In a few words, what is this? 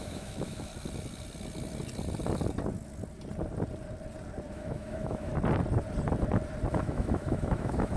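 bicycle wind noise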